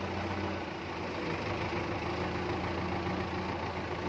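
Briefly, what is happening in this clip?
Diesel tractor engine running as the tractor drives, heard from the seat.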